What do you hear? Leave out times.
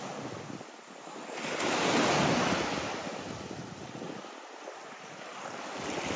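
Small Gulf of Mexico waves washing up and receding on a sandy shore.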